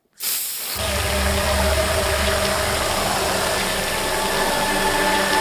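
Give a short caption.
Aerosol can of cockroach-killing foam spraying.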